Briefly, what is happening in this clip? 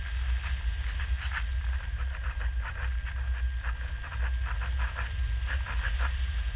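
Wind rushing and buffeting over the onboard camera of a Radian Pro RC electric glider in flight, with a steady high whine and irregular crackling rattles.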